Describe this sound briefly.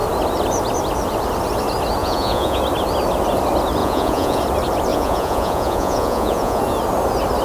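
Songbirds singing, with fast repeated trills and a few descending whistled phrases, over a steady background noise.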